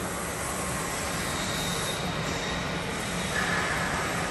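Steady machinery noise of construction work inside an underground powerhouse cavern: a constant low hum under an even, broad hiss, with no distinct knocks or strikes.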